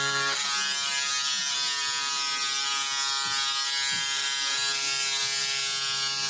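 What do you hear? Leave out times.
Cordless electric scissors running continuously as they cut through lining fabric: a steady motor buzz whose pitch shifts a few times as the cut goes on.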